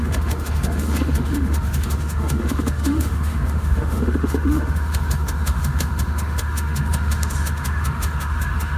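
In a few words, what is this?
pigeon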